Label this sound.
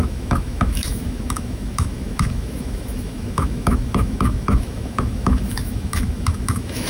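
pencil tapping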